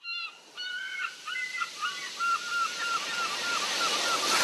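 Ocean surf washing in and swelling steadily louder, with a run of short, repeated bird calls over it that fade as the surf builds.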